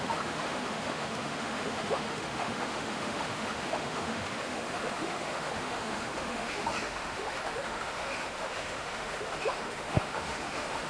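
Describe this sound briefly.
A shallow stream running steadily over rocks.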